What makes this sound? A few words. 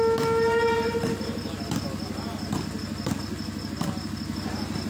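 horn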